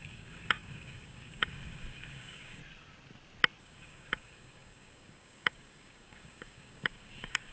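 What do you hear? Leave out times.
Mountain bike riding fast down a dirt flow trail: tyres rolling over the packed dirt and wind on the microphone make a low rumble, while sharp irregular clacks of chain and frame ring out over the bumps. A high buzz comes and goes in spells, typical of the rear freehub while coasting.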